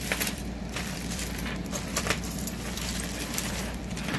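Costume jewelry (metal chains, beads and pendants) clinking and jangling as hands rummage through the tangled pile, a run of irregular small clinks, thickest in the first half second.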